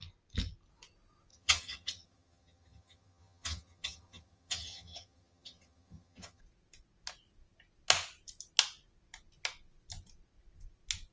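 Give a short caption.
Inner frame of a Redmi Note 10 5G being pressed onto the phone body: irregular sharp clicks and snaps as its clips seat.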